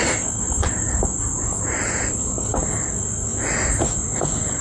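A steady, high-pitched chorus of insects, with a few light knocks and soft rubbing as hands press dough flat on a wooden cutting board.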